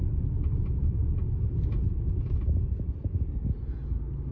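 Low, steady rumble of a Jaguar car's engine and tyres heard inside the cabin while it drives slowly, with a few faint small clicks.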